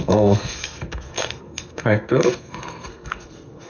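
A rigid cardboard mailer being handled and slid across a wooden table: a few short scrapes and taps of card on wood. Two brief mumbled vocal sounds from the man packing it, about a quarter second in and again about two seconds in, are the loudest parts.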